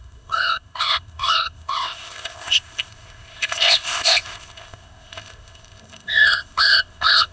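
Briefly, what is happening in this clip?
Baby macaque crying out: groups of short, high, rising-and-falling squeaks.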